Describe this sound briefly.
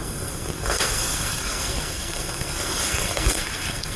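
Handling sounds of a stainless .45 ACP revolver and its plastic hard case: scattered clicks and light taps of metal and plastic.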